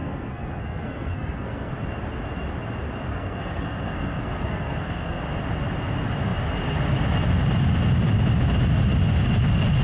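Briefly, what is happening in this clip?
Boeing 747 freighter's four jet engines at take-off power.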